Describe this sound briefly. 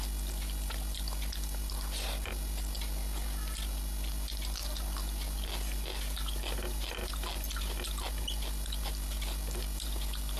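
Close-up chewing and mouth sounds of someone eating rice and egg omelet curry by hand, with soft smacks and clicks scattered throughout, over a steady low hum.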